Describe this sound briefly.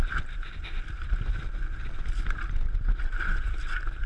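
Mountain bike descending a rough, rocky dirt trail: wind buffeting the microphone and a low rumble, with frequent clicks and rattles from the bike jolting over rocks.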